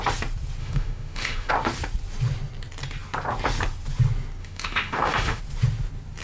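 Pages of a thick hardcover art book being turned one after another, each turn a short paper swish and rustle, about five turns a second or so apart.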